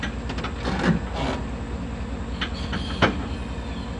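Pickup truck engine idling with a steady low rumble, with scattered clinks and knocks while a tow line is hooked up to it, the sharpest a little after three seconds in.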